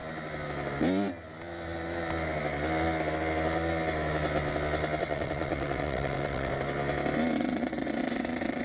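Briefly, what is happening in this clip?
Dirt bike engine running at part throttle on the mounted camera's bike as it rides slowly.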